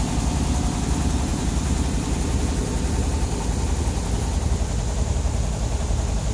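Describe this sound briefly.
Sawmill machinery engine running steadily at idle, not cutting, with an even low pulse.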